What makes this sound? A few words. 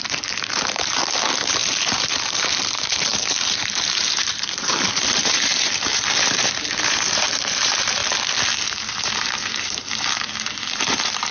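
plastic wrap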